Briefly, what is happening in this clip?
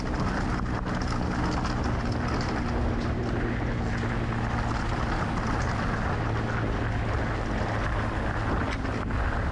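Motorcycle engine running steadily while riding, with heavy wind rumble on the microphone.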